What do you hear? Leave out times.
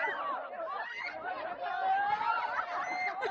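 A group of young people shouting and laughing together, many voices overlapping.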